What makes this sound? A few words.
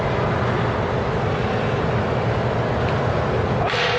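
kiai shout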